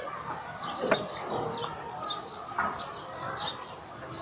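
A small bird chirping over and over, a short high chirp every third to half second. Two light knocks come about a second in and near three seconds.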